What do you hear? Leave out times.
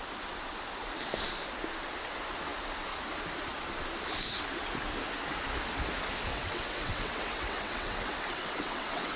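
Small woodland stream rushing over rocks: a steady, even rush of water.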